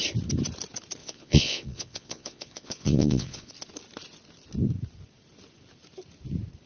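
Woven bamboo bird house creaking and crackling as it is carried by hand, with a dense run of quick clicks and several soft, low sounds in between.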